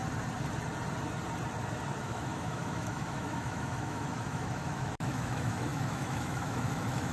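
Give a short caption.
Steady machine hum and rushing noise from a running motor, with small shifts in level where the footage is cut.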